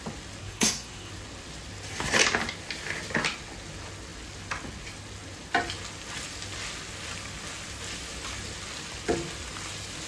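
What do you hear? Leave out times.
Lamb mince with flour sizzling in a frying pan as it is stirred with a wooden spatula.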